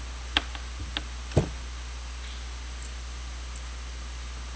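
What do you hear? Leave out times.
Small screwdriver clicking and turning against a screw as it is driven back into the bottom case of a Panasonic Toughbook CF-30 laptop.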